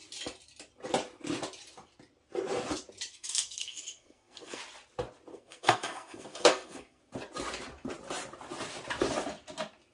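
A cardboard box being opened by hand: irregular rustling, scraping and tearing of cardboard, with two sharp knocks about six seconds in.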